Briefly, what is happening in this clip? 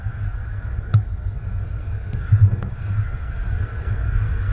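Wind rushing over the camera microphone in unpowered paraglider flight.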